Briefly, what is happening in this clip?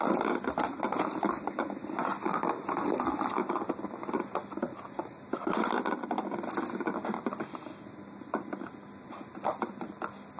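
A plastic cat track-ball toy clicking and rattling as a puppy paws and mouths it, its ball knocking in the track. The clicks are irregular and come in spurts with short pauses.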